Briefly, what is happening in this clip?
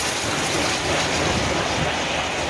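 A passenger train approaching and passing close by.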